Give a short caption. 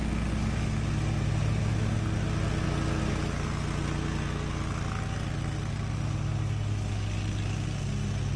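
Stand-on mower engine running steadily, its level dipping and swelling as the machine works through the leaves.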